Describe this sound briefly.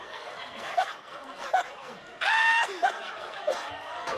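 High-pitched laughter.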